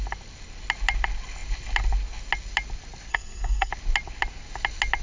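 Irregular sharp clicking and ticking, several clicks a second, over a low rumble.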